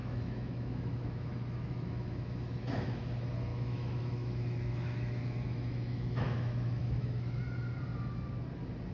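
Grocery-store room tone: a steady low hum from refrigerated display cases and ventilation, with a soft rush of noise about every three seconds.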